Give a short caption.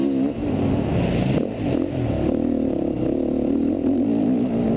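Honda CRF450R's single-cylinder four-stroke engine being ridden hard. Its pitch climbs and falls again and again as the throttle is opened and closed, with a few short throttle-offs.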